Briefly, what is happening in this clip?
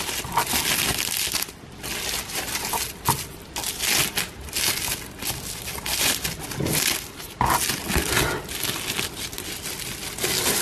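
Plastic cling film crinkling and crackling, irregular and continuous, as it is rolled and twisted tight around a log of shredded meat filling.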